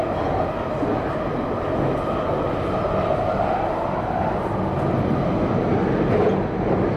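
A London Underground train running, heard from inside the carriage: a steady, loud rumble of wheels and running gear with a constant hum.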